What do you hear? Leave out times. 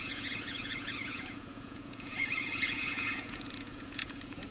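Spinning reel being cranked in spells as a hooked fish is played in, giving rapid fine ticking and a scratchy whirr, over a low steady hum.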